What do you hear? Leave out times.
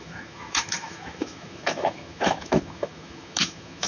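A few light clicks and knocks.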